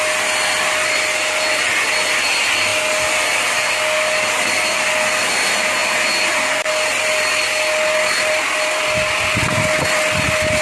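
MAXHEALTH vacuum cleaner running steadily as its floor brush is pushed over tiles: an even rushing suction with a constant motor whine. Near the end come a few low thumps.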